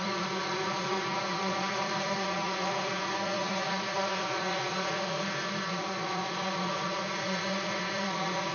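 VulcanUAV Black Widow X8 octocopter hovering, its eight Rc Tiger U5 400kv brushless motors in coaxial pairs spinning 15x5.5 carbon fibre props while carrying a 5 lb payload. The result is a steady, even multi-tone hum with a strong low buzz.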